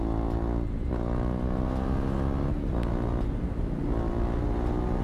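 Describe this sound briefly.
KTM Duke 390's single-cylinder engine accelerating hard under a rider, revving up in pitch with brief breaks at several upshifts, heard from the rider's helmet mount.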